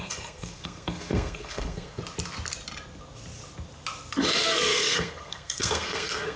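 A man laughing silently into a headset microphone: a breathy burst of held-in laughter about four and a half seconds in, among small clicks and rustles from his hand and glasses near the mic.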